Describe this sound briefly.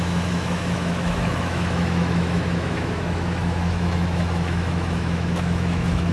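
Ford Econoline van's engine idling steadily.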